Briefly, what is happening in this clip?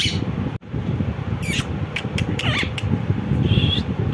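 Indian ringneck parakeets giving short, shrill screeches, about half a dozen spread through, with a few brief whistled notes and runs of sharp clicks in between.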